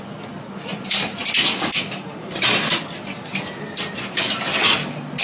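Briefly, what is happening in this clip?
A dog's claws and paws clattering on the rungs of a metal ladder as it climbs.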